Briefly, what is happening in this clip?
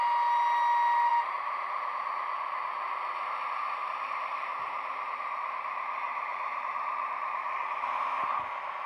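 ESU sound decoder in an H0 model FS D345 diesel locomotive, playing a recording of a real D345 diesel engine through the model's small speaker.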